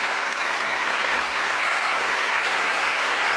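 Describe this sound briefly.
Theatre audience applauding: a steady, unbroken round of clapping.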